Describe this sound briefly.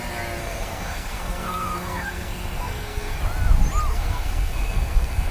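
Electric brushless motor and propeller of a small foam RC flying wing whining in flight.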